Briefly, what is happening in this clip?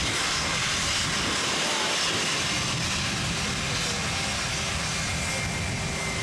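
Jet airliner engines running close by: a loud, steady roar that stays level throughout.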